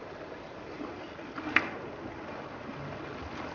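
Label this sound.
ocean waves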